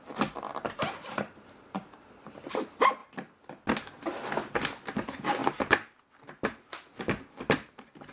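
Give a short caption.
Utility knife blade cutting through a hard plastic storage-bin lid, a dense crackling scrape.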